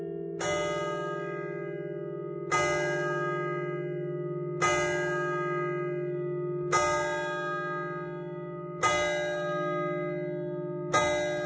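A Perrin-Martin church bell cast in 1860 tolling, struck seven times at an even pace of about one stroke every two seconds. Each stroke rings out and fades, and a low hum carries on between strokes.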